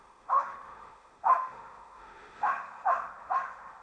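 A hunting laika barking in the forest: five single barks in an uneven series, each trailing a short echo.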